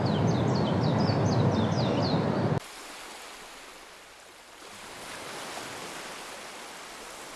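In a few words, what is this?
surf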